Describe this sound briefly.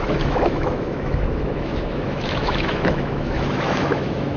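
Open-air noise of wind and water lapping around a small boat on a lake, with a low steady hum and a few soft knocks.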